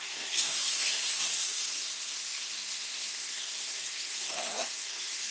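Tap water running steadily from a bathroom faucet into a ceramic sink, with a faint brief vocal sound near the end.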